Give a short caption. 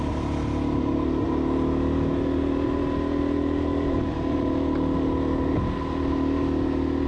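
Suzuki DR-Z400S's single-cylinder four-stroke engine, first ticking over with rapid even pulses.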